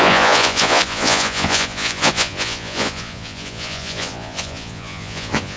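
Handling noise from a handheld phone camera: a brief rustle, then scattered faint clicks and taps over a low room hum.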